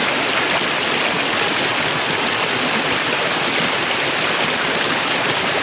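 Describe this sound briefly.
Creek water rushing steadily over and around rocks, an even, unbroken rush.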